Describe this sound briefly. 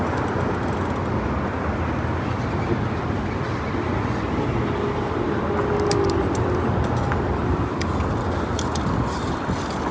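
Steady city street traffic noise heard from a bicycle riding along a sidewalk.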